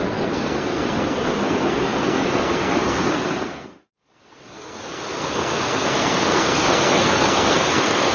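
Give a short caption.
A rocky brook rushing over small cascades, a steady splashing hiss.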